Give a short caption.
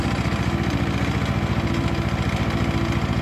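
Ursus C-330M tractor's two-cylinder diesel engine running steadily under load while pulling a field cultivator through the soil.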